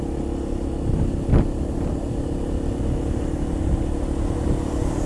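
Keeway RKV 125's single-cylinder 125cc engine running steadily under way at low, unchanging revs, as it is being run in, with wind and road noise. A brief thump about a second in, and the sound gets louder near the end.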